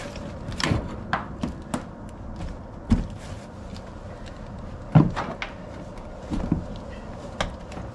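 Scattered knocks and clunks of someone working and moving about in a car's rear seat area, with the seat cushion removed; the loudest thump comes about five seconds in.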